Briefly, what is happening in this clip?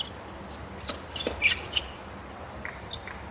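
Tennis ball being struck during a rally.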